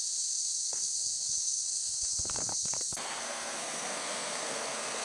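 Loud, steady chorus of cicadas, with a few knocks. A little over halfway through it cuts off abruptly to the even rush of a creek running over rocks.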